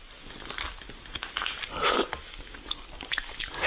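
Shell of a large soy-marinated shrimp cracking and crackling as it is pulled apart by hand, with wet squelches. A louder crunch comes near the end as the shrimp is bitten.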